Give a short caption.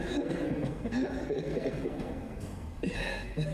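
Chuckling and laughter, including a man laughing into a handheld microphone.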